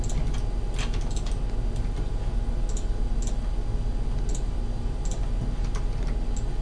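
Scattered, irregular clicks of a computer keyboard's keys and mouse buttons being pressed, over a steady low electrical hum.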